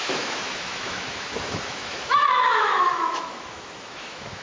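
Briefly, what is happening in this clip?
Steady rushing hiss of falling water from a stone garden cascade.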